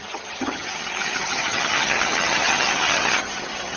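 Steady hiss of a tomato-based chicken stew simmering in a pot on a gas stove. The hiss cuts off suddenly about three and a half seconds in.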